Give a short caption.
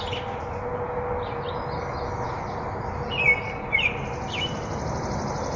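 Wild songbirds singing.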